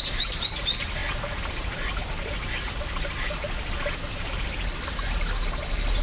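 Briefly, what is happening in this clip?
Small mountain stream trickling over rocks, a steady water sound with scattered drips.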